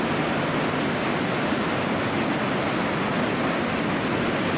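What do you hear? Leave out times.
Waterfall on a mountain creek: a steady, even rush of water cascading over rock ledges.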